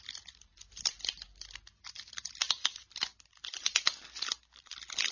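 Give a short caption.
Tape being peeled and picked off the rim of a clear plastic deli cup, with the thin plastic lid crinkling and crackling in rapid, irregular crackles.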